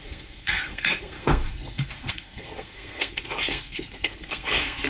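Mukbang eating sounds: chopsticks clacking against a bowl, with one sharp clack about one and a half seconds in as they are set down, then biting and chewing with scattered short crunchy clicks.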